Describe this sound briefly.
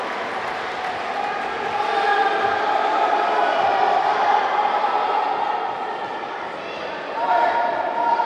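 A futsal ball being kicked and bouncing on a wooden sports-hall floor during play, the knocks ringing in the large hall. A steady din of spectators' and players' voices shouting and calling runs throughout.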